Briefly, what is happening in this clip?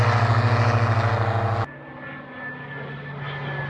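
Diamond DA62 twin-engine aircraft taking off, its two Austro Engine four-stroke diesel engines and propellers at full power in a steady, throbbing drone.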